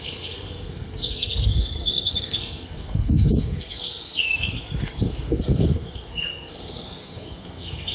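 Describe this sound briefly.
Honeybees buzzing at snowdrop flowers.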